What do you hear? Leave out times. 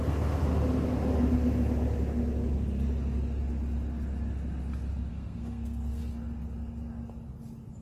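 A motor vehicle passing by.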